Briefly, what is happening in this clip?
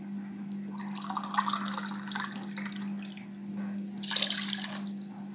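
Water poured from a drinking glass into a stainless steel pot of sugar, in several separate pours.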